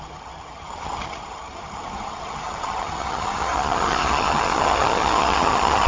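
Connex X'Trapolis 100 electric suburban train approaching and then running past close by. Its wheel and rolling noise on the rails grows steadily louder and is loudest from about four seconds in, as the carriages go by.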